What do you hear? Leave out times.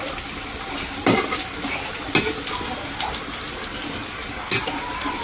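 Battered leaf fritters frying in oil in a steel kadai, a faint sizzle with scattered small crackles.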